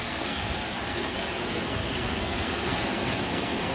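Steady rushing noise of surf and wind.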